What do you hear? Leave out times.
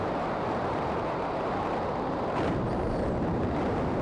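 Loud, steady wind rushing over a skydiver's helmet-camera microphone.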